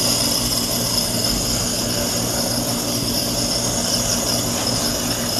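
Nebulizer running: a steady low buzzing hum under a continuous high hiss as it turns liquid into mist for the face mask.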